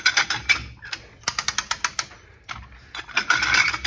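Fast ratchet clicking, about ten clicks a second in short runs, as a hand-worked ratcheting puller on a chain anchored to a post draws an 11,000-pound machine on UHMW plastic feet across the floor. A rougher scraping stretch comes near the end.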